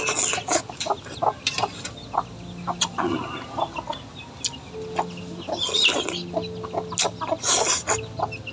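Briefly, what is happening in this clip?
Chickens clucking around a man eating soup: several short slurps from a metal spoon and many small clicks of the spoon against a metal bowl.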